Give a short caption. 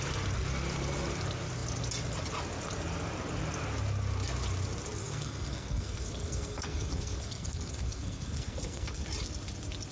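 Beaten egg deep-frying in hot oil in a wok, sizzling steadily with scattered crackles and spatters. A low rumble runs underneath.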